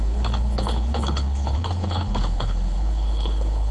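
Computer keyboard typing: a quick, uneven run of keystrokes, about four a second, over a steady low hum.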